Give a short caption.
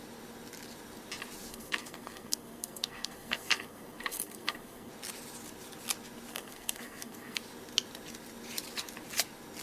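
Origami paper being folded and creased by hand: faint, irregular crinkles, clicks and scrapes of paper against fingers and the tabletop, over a steady low hum.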